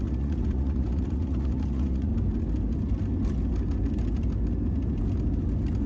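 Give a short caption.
Loud, steady cabin noise of an Airbus A320neo taking off, heard from a window seat beside its CFM LEAP-1A engine: the deep rumble of the engines at takeoff thrust and of the wheels on the runway.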